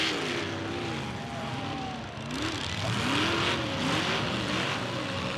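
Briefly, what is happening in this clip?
Several demolition derby cars' engines revving hard and dropping back, over and over and overlapping, on top of a steady low engine rumble. Occasional bangs of cars colliding are mixed in.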